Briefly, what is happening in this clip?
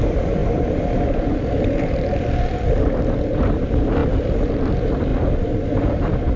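Steady wind rumble on the microphone of a camera riding along on a moving bicycle, with road noise and scattered light ticks over it.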